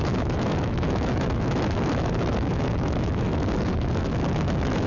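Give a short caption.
Steady road and wind noise of a car driving at highway speed, with wind buffeting the microphone.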